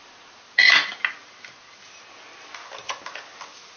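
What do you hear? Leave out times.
Electric blade coffee grinder pulse-grinding eggshells to powder.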